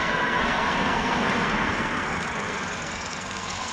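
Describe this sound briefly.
A car passing on the street.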